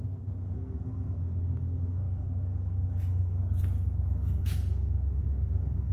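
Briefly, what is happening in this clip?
A steady low mechanical drone runs throughout. Over it come several short hisses, three of them in quick succession later on.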